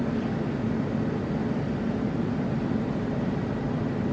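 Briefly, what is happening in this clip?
Steady machinery hum with a few constant low tones, unchanging throughout.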